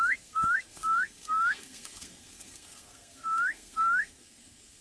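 Short clear whistled notes, each sliding upward in pitch: five in quick succession, then two more a couple of seconds later.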